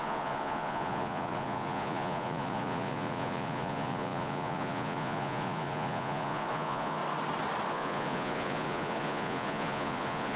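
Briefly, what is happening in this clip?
Steady road, tyre and engine noise inside a car cruising at highway speed. A low hum under it shifts pitch a few times.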